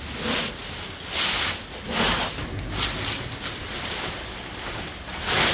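Fabric car cover rustling and swishing in a series of pulls as it is dragged off a car, the loudest swish near the end.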